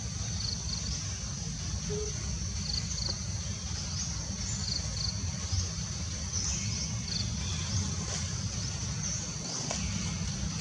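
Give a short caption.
Outdoor ambience.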